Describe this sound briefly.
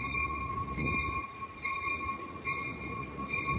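Amtrak San Joaquin passenger train pulling out, its bilevel cars rolling past with a low, uneven rumble.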